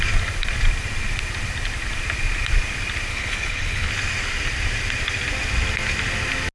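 Muffled motorcycle on a rough rocky track, heard through a helmet-mounted action camera: an uneven low rumble of engine and wind on the microphone, with a few sharp knocks and rattles as the bike goes over stones. The sound cuts off abruptly near the end.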